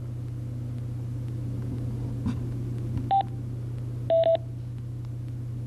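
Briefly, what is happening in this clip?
Sena SMH10R motorcycle intercom headset beeping through its helmet speaker as its control is operated.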